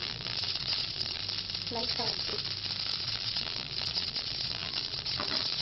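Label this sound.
frying food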